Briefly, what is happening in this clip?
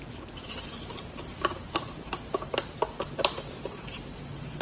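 Plastic cups clicking and tapping lightly against each other as thick acrylic paint is poured from a small cup into a larger one.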